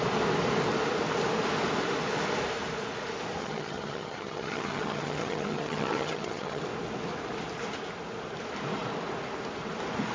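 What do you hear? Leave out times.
Surf washing onto a beach.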